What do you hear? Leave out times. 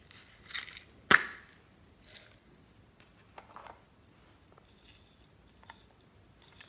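Hollow plastic toy containers being handled and opened.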